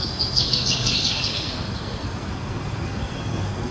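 A bird singing a quick run of high chirps in the first second and a half, then a few fainter calls near the end, over a steady outdoor background hiss.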